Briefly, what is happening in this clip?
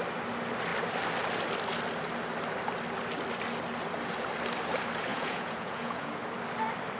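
Wind rushing on the microphone over the moving water of a fast-flowing river.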